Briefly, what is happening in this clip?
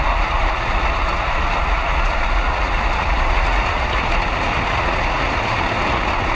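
B-Mod dirt-track race car's V8 engine running steadily at low revs, heard from inside the cockpit, with a faint whine that wavers in pitch.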